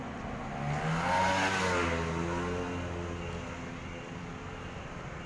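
A motor vehicle passing close by in street traffic: its engine swells to a peak about a second in, then drops in pitch as it goes past and fades, over a steady hum of traffic.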